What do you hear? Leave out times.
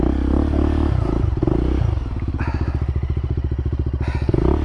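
Single-cylinder trail motorcycle engine running close to the microphone while the bike is ridden.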